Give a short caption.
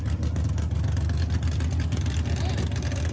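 Drag-race car engines running loudly with a deep steady drone.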